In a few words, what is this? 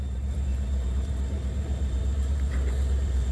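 freight train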